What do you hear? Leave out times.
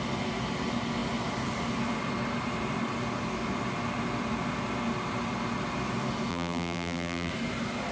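Beckett commercial gas burner's combustion-air blower running steadily during the pre-purge before ignition: an even rushing noise with a faint steady whine over it.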